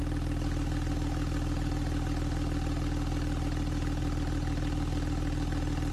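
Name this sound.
car engine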